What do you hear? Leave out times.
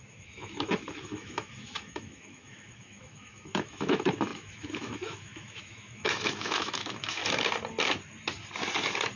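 A cardboard shoe box is handled and its lid opened, giving a few light knocks and scrapes.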